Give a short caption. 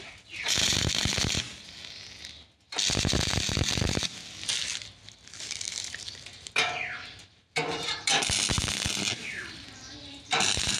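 Electric arc welder laying a string of short tack welds on a steel tube gate frame.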